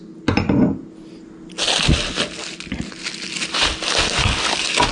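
Plastic and bubble wrap around a boxed steering wheel crinkling under a hand, in a dense run of small crackles that starts about two seconds in. Before it, a brief knock about half a second in.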